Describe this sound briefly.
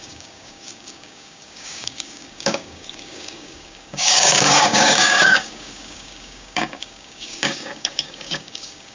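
Handling noises as a wristwatch is taken off and measured with a plastic caliper.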